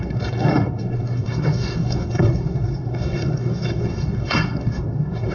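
Silicone whisk stirring scrambled eggs in a saucepan, with soft scraping strokes. It knocks sharply against the pan twice, about two and a half and four and a half seconds in, the second knock the louder.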